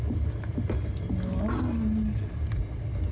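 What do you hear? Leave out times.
A wooden spoon stirring thick pork curry in a cast-iron pot to melt a block of curry roux. Scattered clicks and knocks of the spoon against the pot.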